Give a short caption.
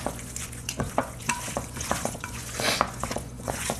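Hands mixing raw chicken pieces in an olive-oil and spice marinade in a glass baking dish: wet, irregular squishing of oily meat with many short clicks and taps.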